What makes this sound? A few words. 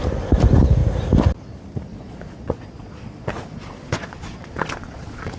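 footsteps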